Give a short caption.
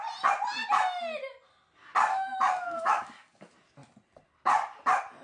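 Small dog barking in four quick bursts of several barks each, some sliding down in pitch. These are excited demand barks for a present of dog biscuits.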